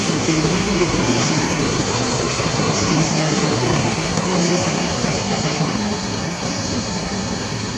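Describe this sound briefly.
Insects droning steadily at a high pitch.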